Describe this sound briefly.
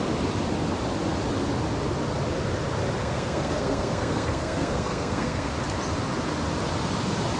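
Steady rushing of a fast-flowing stream: an even, unbroken hiss of moving water with a few faint, short ticks over it.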